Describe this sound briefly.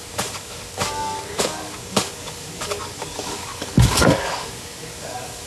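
Handling noises from a plastic glue bottle: scattered light clicks and taps.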